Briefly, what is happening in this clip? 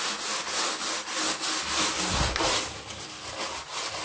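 A hand brush scrubbing wet, soapy bathroom tiles in quick rubbing strokes.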